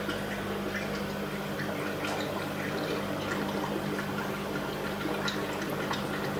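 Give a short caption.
Bubbling and trickling water from air-driven sponge filters in a row of aquariums: a steady patter of small bubble pops, under a steady low hum.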